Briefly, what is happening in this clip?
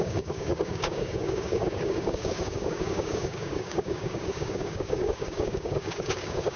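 Wind buffeting the microphone in uneven gusts, over the rush and lapping of choppy river water.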